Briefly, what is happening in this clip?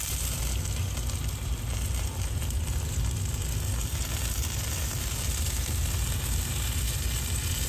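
Bacon-wrapped armadillo eggs (sausage-covered, cream-cheese-stuffed jalapeños) sizzling on a hot grill grate as barbecue sauce is brushed on: a steady sizzle.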